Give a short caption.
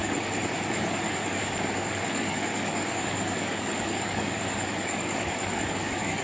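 Steady background noise with a thin, constant high-pitched whine running through it, unchanging and without any distinct events.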